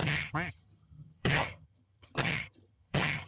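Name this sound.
toy package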